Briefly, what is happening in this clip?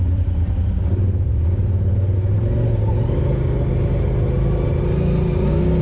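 Polaris RZR Pro XP side-by-side's engine running under way, loud and steady.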